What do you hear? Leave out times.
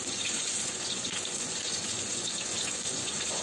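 Tofu frying in hot oil: a steady crackling sizzle.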